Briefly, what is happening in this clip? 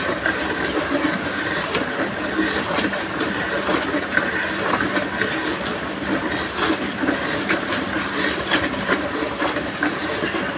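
Hand milking: milk squirting from the teats into a plastic bucket of frothy milk, a steady hissing with quick small pulses.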